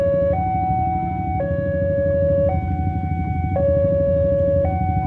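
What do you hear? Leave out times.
Railroad level-crossing warning alarm sounding a two-tone hi-lo signal.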